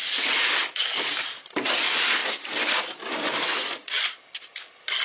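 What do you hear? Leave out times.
Shovel and hand trowel scraping through wet, gritty hand-mixed concrete: the shovel working the mix in a steel wheelbarrow while the trowel packs and smooths it into a curb form. The strokes are loud and irregular, with short pauses between them.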